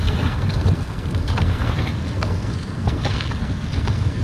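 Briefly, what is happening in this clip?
Surfski paddle strokes splashing into the water one after another, over a steady low rumble of wind on the microphone and water rushing along the hull of the Epic V10 Sport surfski.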